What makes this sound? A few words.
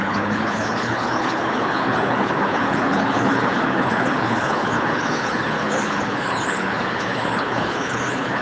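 birds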